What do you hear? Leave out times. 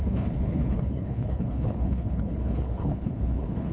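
Bombardier Incentro tram running on its rails, heard from inside the passenger saloon: a steady rumble with occasional clicks from the wheels.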